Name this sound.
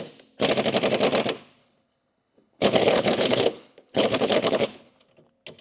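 impact wrench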